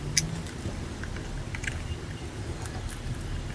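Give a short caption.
Scattered small sharp clicks and ticks of a plastic pry tool and tweezers working at the plastic casing of a Nikon Coolpix AW110 compact camera during disassembly, three of them louder than the rest.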